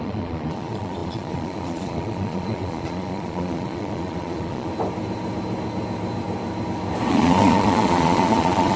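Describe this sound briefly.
Steady drone of a ship's running machinery.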